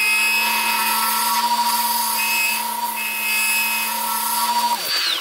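Rockler Excelsior mini lathe's motor running with a steady whine. About four and a half seconds in it is switched off, and the whine falls in pitch and fades as the lathe spins down.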